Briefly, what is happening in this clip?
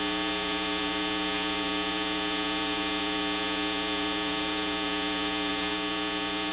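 Steady electrical mains hum with a buzzing stack of overtones, picked up through the meeting's microphone and sound system, holding level with nothing else standing out.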